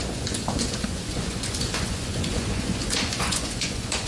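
Wood fire burning in a fireplace, crackling with irregular sharp pops and snaps over a low steady rumble, with a louder pop about three seconds in.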